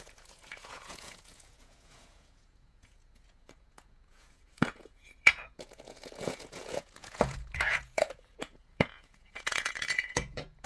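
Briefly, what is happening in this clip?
Plastic wrapping crinkling and tearing as a figure is unpacked from a Funko Soda can, with several sharp clicks and snaps.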